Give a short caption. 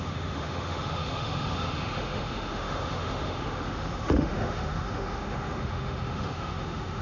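Ford 6.4 Power Stroke V8 turbodiesel idling steadily.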